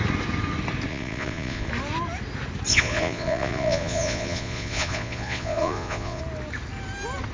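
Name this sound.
monkey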